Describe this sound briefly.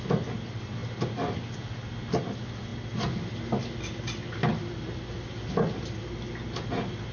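Kitchen knife cutting gizzard shad on a plastic cutting board.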